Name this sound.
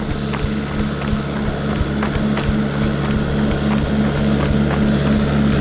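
tractor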